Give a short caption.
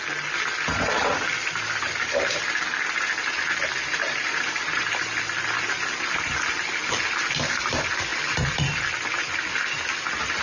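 Chopped onions sizzling in a metal pot, with a metal spoon stirring and clinking against the pot now and then in sharp knocks.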